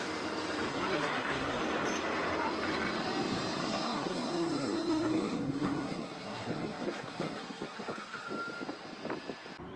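Blackpool Bombardier Flexity 2 tram running past close by on street-level rails, with a short low whine near the middle. The noise stays loud for about six and a half seconds, then eases as the tram moves away.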